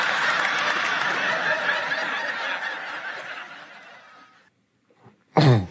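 Sitcom laugh track: audience laughter that dies away over the first four or five seconds. Near the end comes one short vocal sound, falling steeply in pitch.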